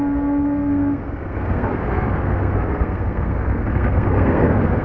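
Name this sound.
ship engine room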